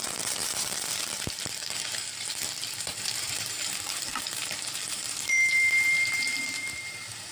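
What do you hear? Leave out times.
Green chillies sizzling as they fry in hot oil in a nonstick pan, with the spatula tapping and scraping as they are turned.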